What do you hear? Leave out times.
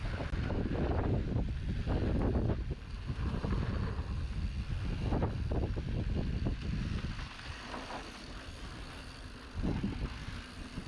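Wind rushing over an action camera's microphone while a mountain bike rolls fast down a dirt trail, knobby tyres on dusty dirt, with irregular knocks and rattles from the bike over bumps.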